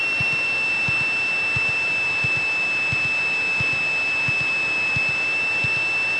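Steady high-pitched electrical whine in the aircraft's intercom and headset audio, with a faint low tick about every two-thirds of a second.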